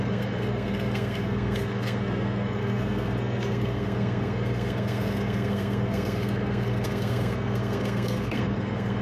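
Cardboard and foil rustling and crinkling as a chocolate bar's box is opened by gloved hands and the foil-wrapped bar slid out, with a sharper crinkle or knock about eight seconds in. A steady low hum runs underneath.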